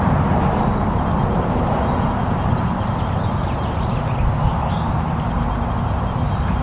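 Outdoor ambience dominated by a steady low rumble, with a few faint bird chirps in the middle and one short sharp hiss-like burst near the end.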